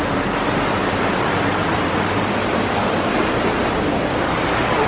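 Meat sizzling on a mesh grill over hot charcoal: a steady hiss.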